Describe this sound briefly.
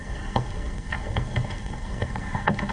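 Small clicks and taps from hands working on an electric skateboard's hub-wheel fittings, handling plastic cable connectors and screws.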